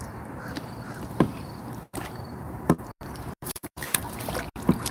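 A few sharp knocks and taps of rod, reel and kayak being handled while a hooked white perch is reeled in, over low steady background noise. The sound cuts out completely for moments several times, dropouts of a live stream on a poor connection.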